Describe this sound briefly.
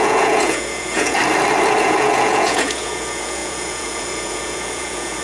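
Benchtop mill spindle running as a drill, with a bit cutting a 3/8-inch hole into a metal block.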